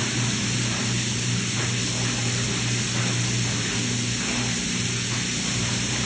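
Steady hiss over a low hum, unchanging.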